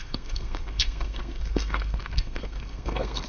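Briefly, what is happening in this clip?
Close-up chewing and crunching of cooked hermit crab shell.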